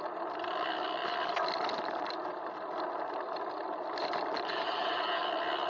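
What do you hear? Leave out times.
Ride noise of a bicycle picked up through a handlebar-mounted action camera in its waterproof housing: a steady hum of road vibration, with sharp knocks and rattles as the wheels hit bumps in the street.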